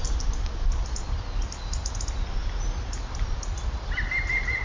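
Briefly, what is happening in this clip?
Northern goshawk calling.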